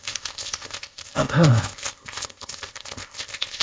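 Hockey card pack wrapper crinkling and tearing as it is pulled open by hand, a dense run of small crackles throughout. A short burst of voice about one and a half seconds in.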